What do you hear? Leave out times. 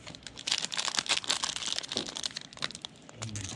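Plastic trading-card pack wrapper crinkling and crackling as it is handled.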